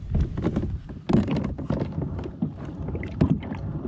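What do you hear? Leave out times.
Knocks and bumps on the plastic hull and deck of an Old Town Sportsman 106 fishing kayak as the angler shifts in the seat and handles his gear.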